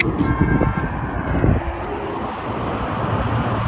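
Road traffic heard outdoors, a steady rumble.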